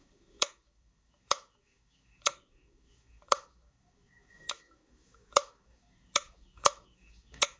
Light Switch
A light being turned n and off. Recorded with a Sony IC.
OWI, Flick, Light, Click, On, Off, Switch